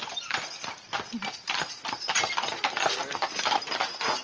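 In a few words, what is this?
horse hooves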